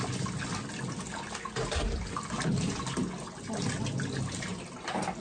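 Kitchen tap running into a plastic washing-up basin in the sink, with water splashing as dishes are washed by hand. A few clunks of dishes knocking, the loudest about one and a half and two and a half seconds in.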